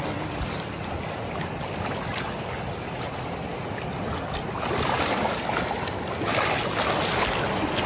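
Shallow river current running over a cobble bottom. Splashing builds from about four and a half seconds in and is loudest near the end, as a landing net is dipped into the water.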